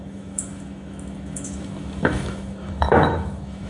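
Metal spoon scraping crushed black pepper out of a stone mortar into a stainless steel bowl, with light scraping followed by a few clinks and knocks of spoon, stone and bowl, the loudest about three seconds in.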